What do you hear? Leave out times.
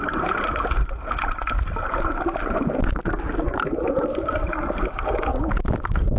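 Muffled underwater rumble and gurgling of water moving around a camera held below the surface, with a steady mid-pitched drone and wavering tones running under it.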